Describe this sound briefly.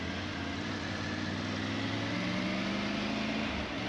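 Motorcycle engine running on the move, its pitch rising and falling several times with throttle and gear changes, over a steady rushing noise.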